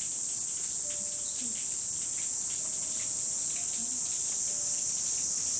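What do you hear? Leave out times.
Steady, high-pitched drone of a summer insect chorus, unbroken and even in level.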